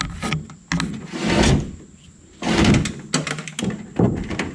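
An insulated wire being pulled and routed through a truck's engine bay, making several short scraping rustles and light knocks as it drags over parts.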